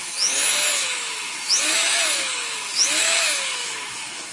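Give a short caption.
Corded electric hand drill boring a row of small holes into a thin wooden frame strip, run in short trigger bursts.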